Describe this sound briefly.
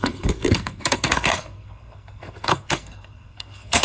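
Plastic VHS clamshell cases being handled: irregular clicks, taps and short rattles as tapes are picked up and set down.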